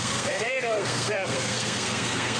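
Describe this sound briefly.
Two GE ES44C4 diesel locomotives passing at speed at the head of an intermodal train.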